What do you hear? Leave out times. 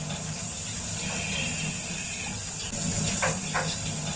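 Water running steadily from a kitchen tap into the sink.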